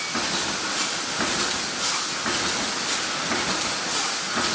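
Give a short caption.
Automatic welded-wire-mesh welding machine running on low carbon steel wire: an even, rhythmic mechanical clatter of its welding and feed strokes over a constant hiss.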